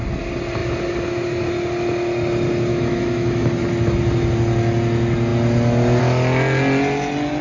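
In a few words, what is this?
car engine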